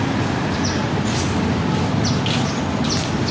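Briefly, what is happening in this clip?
Small birds chirping repeatedly in short, high notes.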